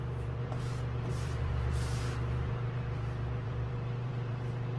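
Steady low mechanical hum from a running machine, with a few faint soft scrapes in the first half.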